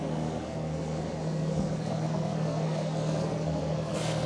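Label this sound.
boat engine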